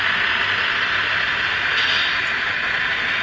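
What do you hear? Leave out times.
Model freight train running past: a steady hiss of hopper cars rolling along the track.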